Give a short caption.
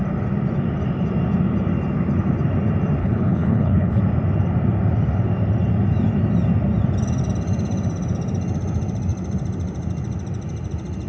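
Boeing 737-800's CFM56-7B turbofan engines rumbling at takeoff power as the airliner climbs away.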